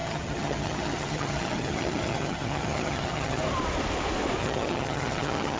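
Flash-flood front of mud and debris advancing over a dry sandy riverbed: a steady, unbroken rushing noise of churning water and debris.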